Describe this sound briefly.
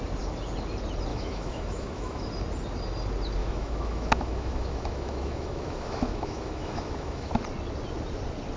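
Spinning reel being cranked slowly to work a lure, a faint steady whir, with a few sharp single clicks.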